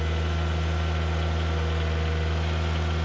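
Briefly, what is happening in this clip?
Compact tractor's diesel engine running steadily as its front loader and grapple carry a log.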